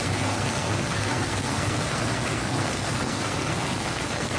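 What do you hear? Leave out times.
Coconut-milk sauce in a nonstick wok, stirred with a wooden spatula that scrapes and taps against the pan.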